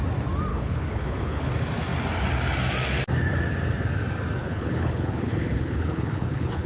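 Steady low rumble of background noise, with a brief dropout about three seconds in.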